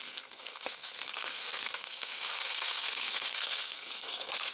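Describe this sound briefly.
Footsteps and a body pushing through dry undergrowth in a bamboo grove: fallen bamboo leaves and twigs crunching and crackling underfoot, with branches brushing and scraping past.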